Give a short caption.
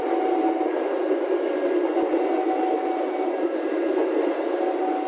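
Passenger train coaches rolling past close by: a steady, loud noise of steel wheels running on the rails.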